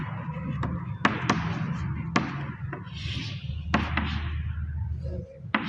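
Chalk writing on a chalkboard: irregular sharp taps as the chalk strikes the board, between short scratchy strokes.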